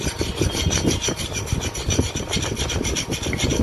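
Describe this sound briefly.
Armature being driven out of a 16 kg breaker hammer's housing.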